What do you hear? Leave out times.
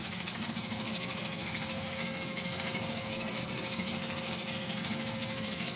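Richpeace two-head perforation sewing machine running.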